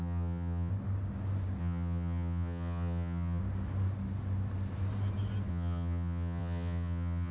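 Steady low engine drone under gusting wind on the microphone and the wash of open water.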